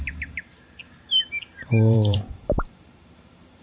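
Small birds chirping in short, high calls for about the first two seconds.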